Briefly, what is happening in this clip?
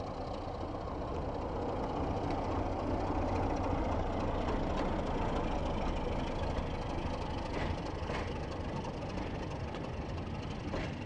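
Diesel locomotives hauling passenger trains past at close range: a loud rumble of engine and wheels with brief high-pitched wheel squeals.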